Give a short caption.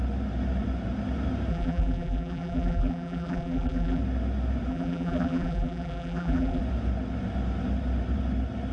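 Steady in-cockpit drone of an A-10 Thunderbolt II in flight: its twin General Electric TF34 turbofan engines and the airflow over the canopy, heard from inside the cockpit.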